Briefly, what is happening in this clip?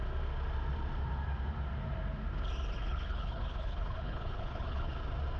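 Rental kart engine running hard on a flying lap, heard onboard with wind noise; the engine note rises and falls through the corners.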